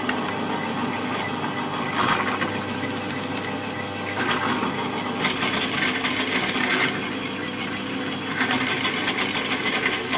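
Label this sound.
drill press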